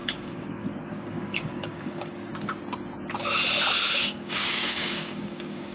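Scattered clicks of a computer mouse and keyboard. About three and a half seconds in come two loud, hissing rushes of air close to the microphone, a second or less each with a brief gap between.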